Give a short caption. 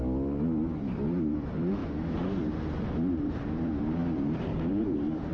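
Motorcycle engine running under way.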